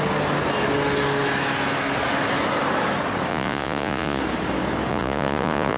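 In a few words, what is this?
road traffic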